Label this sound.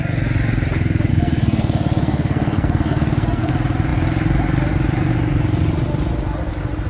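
motorcycle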